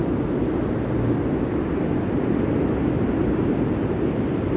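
Steady low rumbling noise of ocean surf and wind on the microphone, with no distinct events.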